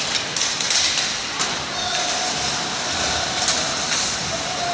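Ice hockey play on the rink: skates scraping and carving the ice in a steady hiss, with scattered sharp knocks of sticks and puck. A steady tone joins from about two seconds in.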